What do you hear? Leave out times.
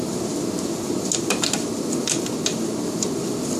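Scattered light clicks and taps as the collimator housing cover is pressed into place and a screwdriver touches the panel.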